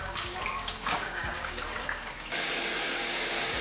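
A few light knocks and kitchen clatter, then about two and a half seconds in, a countertop blender comes on suddenly with a steady whir, blending a green smoothie.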